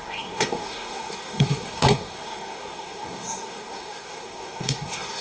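A few sharp knocks and clicks of tools and the drill being handled on a workbench, the loudest about two seconds in.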